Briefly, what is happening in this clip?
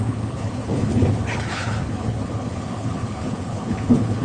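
Interior running noise of an E653 series electric limited express train: a steady low hum and rumble, with the faint whine of its IGBT-VVVF inverter motors and a few light knocks.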